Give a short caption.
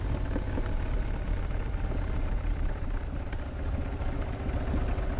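1997 Harley-Davidson Fat Boy's Evolution V-twin engine running under way, mixed with steady wind rush.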